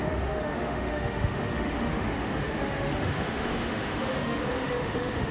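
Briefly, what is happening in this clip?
E2 series Shinkansen train approaching.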